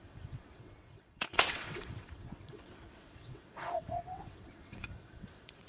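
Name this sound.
air rifle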